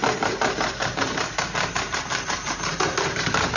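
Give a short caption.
Electric tumbling monkey toy overdriven from a bench DC power supply at about 17 volts.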